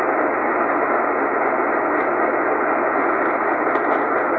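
Tecsun PL-880 shortwave receiver hissing with steady band static in lower-sideband mode on the 80 m amateur band. The hiss is narrow and muffled, cut off above the SSB filter's passband, and no clear voice comes through while it is slowly tuned.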